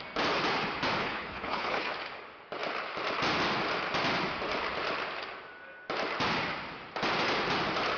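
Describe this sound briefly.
Aerial fireworks display: a dense, loud barrage of shell bursts and crackle, one bang after another.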